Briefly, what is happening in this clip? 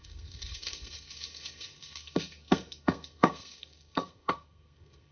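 Cling film crinkling as a frozen, plastic-wrapped Korean corn dog is handled and unwrapped.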